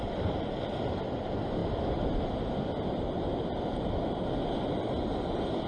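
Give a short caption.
Sea surf breaking and washing over shoreline rocks, a steady rush of water with no distinct pauses, mixed with low wind rumble on the microphone.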